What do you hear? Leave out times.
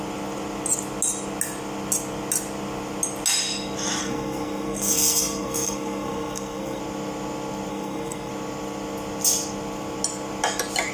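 A fork and knife clinking and scraping now and then on a plate of noodles and boiled eggs, with chewing, over a steady humming drone with several pitched tones.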